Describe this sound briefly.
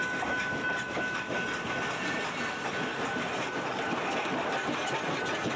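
Passenger coaches of a steam train rolling past close by, wheels clicking over the rail joints. Over this.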